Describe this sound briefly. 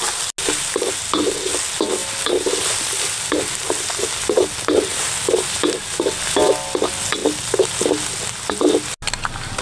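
Chopped garlic, chillies and spring onion sizzling in hot oil in a wok.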